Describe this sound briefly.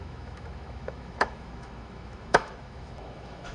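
Sharp plastic clicks and snaps as a screwdriver pries the retaining tabs of a chrome Chevrolet bowtie emblem loose from the back of a plastic truck grille.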